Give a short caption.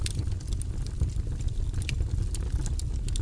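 Split logs burning in a brick fireplace: frequent, irregular sharp crackles and pops from the wood over a steady low rumble of the flames.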